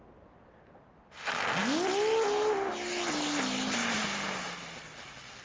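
Chili Spinners ground spinner firework igniting on the pavement about a second in. It fizzes loudly while spinning, with a whine that rises quickly, then falls slowly in steps and fades out as it burns down.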